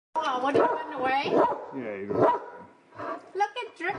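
A dog barking, with a person's voice mixed in.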